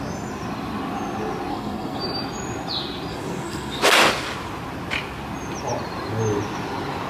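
A golf club striking a ball off a driving-range mat in a full swing: one sharp, loud crack about four seconds in.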